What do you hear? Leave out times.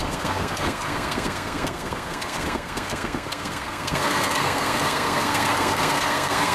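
Case tractor's diesel engine running steadily while it pulls an ROC RT1000 hay merger whose pickup is gathering cut wheat hay.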